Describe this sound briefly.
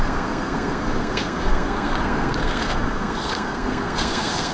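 Wind buffeting the microphone: a steady rumbling rush.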